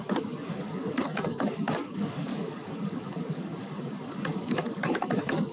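Typing on a computer keyboard: short runs of sharp key clicks, one near the start, one about one and a half seconds in and one near the end, with a pause in the middle.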